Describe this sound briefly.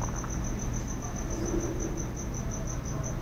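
A cricket chirping faintly and steadily.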